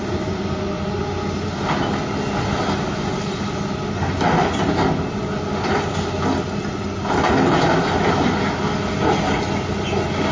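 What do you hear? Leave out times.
Heavy diesel engines of a Doosan DX380LC excavator and a standing Komatsu HM400 articulated dump truck running steadily.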